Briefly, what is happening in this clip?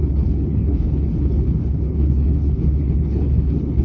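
Steady low rumble inside the passenger cabin of an Airbus A319-100 in flight: engine and rushing-air noise, unchanging throughout.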